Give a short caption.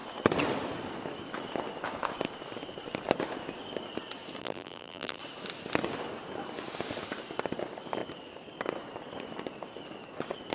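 Aerial firework shells bursting one after another in a dense series of bangs, with several longer crackling bursts.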